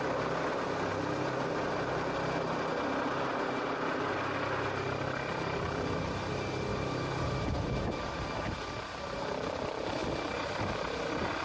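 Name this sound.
helicopter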